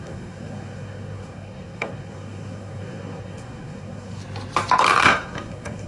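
Metal spoon stirring in a pan of milk, knocking and scraping against the pan, with a loud clatter about four and a half seconds in and a few lighter clicks, over a steady low hum.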